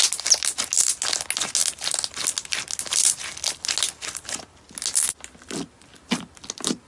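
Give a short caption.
Pink slime squeezed and kneaded by hand, giving dense, rapid crackling and crinkling pops.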